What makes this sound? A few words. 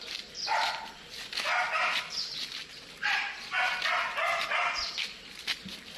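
animal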